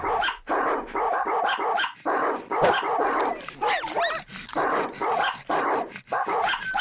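A dog barking over and over, about two barks a second, with some higher, wavering yelps in the middle.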